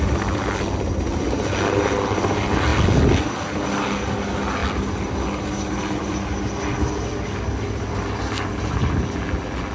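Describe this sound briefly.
A steady engine drone with a constant hum, and short louder rushing swells now and then.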